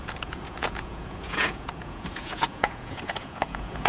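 Handling noise from a camcorder whose view is blocked: irregular clicks and rustles against the microphone, with louder scraping rustles about one and a half seconds in and again near the end.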